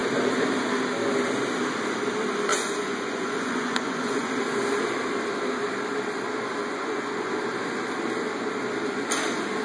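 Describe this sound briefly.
A motor runs steadily, giving an even mechanical hum with a low tone, and a few faint ticks sound over it.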